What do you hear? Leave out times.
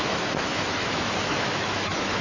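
Steady hiss of static from a VHF airband radio receiver on an ATC frequency.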